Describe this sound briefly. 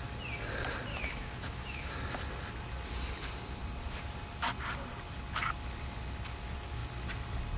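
Outdoor ambience: a steady high-pitched insect drone.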